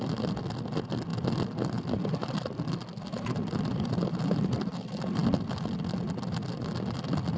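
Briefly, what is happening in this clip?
Wind buffeting an action camera's microphone on a road bicycle riding at about 40 km/h, with tyre noise on asphalt.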